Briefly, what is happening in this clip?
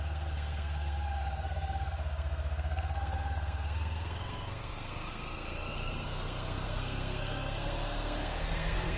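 Sport motorcycle's engine pulling away in first gear and riding off.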